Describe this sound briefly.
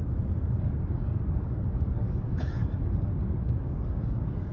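Steady, even low rumble of a high-speed train running at speed, heard from inside the passenger cabin, with a few faint ticks.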